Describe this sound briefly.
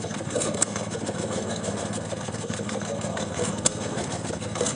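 Small antique hit-and-miss gas engine driving a pump jack.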